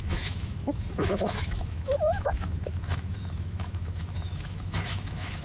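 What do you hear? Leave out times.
Chickens scratching and pecking in loose hay: faint rustling of straw and scattered pecking clicks.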